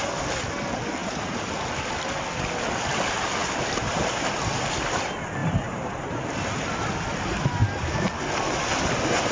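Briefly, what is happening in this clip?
Floodwater churning in a large whirlpool among chunks of ice: a steady, loud rushing of water.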